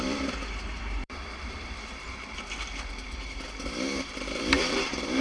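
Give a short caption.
Beta RR 300 enduro bike's single-cylinder two-stroke engine through a full FMF exhaust, revving up and down over and over as it is ridden.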